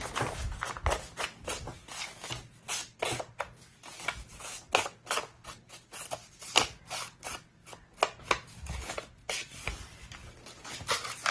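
Paper being handled at a crafting table: a run of short, crisp rustles and clicks at an uneven pace, several a second.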